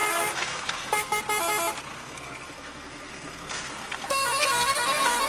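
Horn-like tones sounding in three bursts, each stepping quickly through short runs of notes, with sloshing water noise in the quieter stretch between them.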